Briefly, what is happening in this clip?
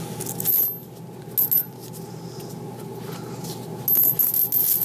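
Wheat pennies (Lincoln cents) clinking against one another as they are shaken out of an opened paper coin roll into a pile on carpet. Scattered light clicks.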